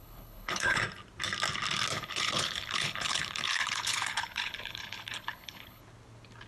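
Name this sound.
spoon stirring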